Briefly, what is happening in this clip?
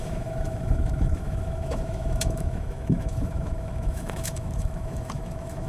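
Ambience on an open fishing boat at sea: a low rumble of wind and water with a steady hum and a few faint clicks.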